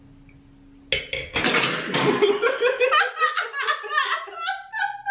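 A man and a woman sputter out mouthfuls of water with a sudden spray about a second in, then break into rhythmic bursts of laughter.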